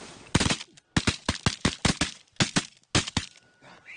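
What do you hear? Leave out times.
A rapid volley of about fifteen shotgun blasts from several hunters firing at once.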